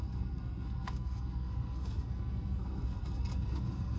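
Steady low rumble of a car idling, heard inside the cabin, with a light click about a second in as a plastic takeout container is handled.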